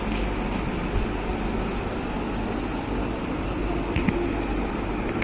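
A cricket trilling steadily on one high note, over faint rustling of cloth being handled, with one sharp click about four seconds in.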